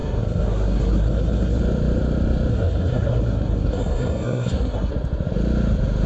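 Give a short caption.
Honda CB 125cc motorcycle engine running at low speed.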